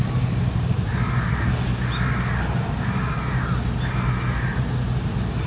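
A crow cawing four times, about a second apart, over a steady low hum.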